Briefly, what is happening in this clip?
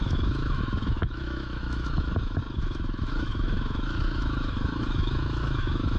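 Dirt bike engine running steadily as it rides up a rocky dirt trail, with frequent sharp clatters and knocks from the bike's chassis and the stones under the tyres.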